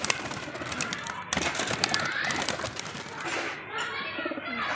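A pigeon's wings flapping and clapping sharply as it flies off, over the first second and a half, followed by people's voices in the background.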